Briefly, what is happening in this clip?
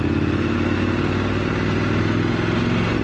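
Triumph Scrambler 1200 XC's 1200 cc parallel-twin engine heard from the rider's seat, pulling away and accelerating several times, its pitch rising through each pull and dropping as the throttle closes or the gear changes.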